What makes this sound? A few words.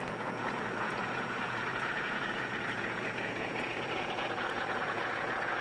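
engine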